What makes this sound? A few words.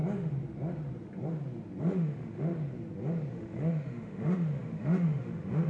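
motorcycle engine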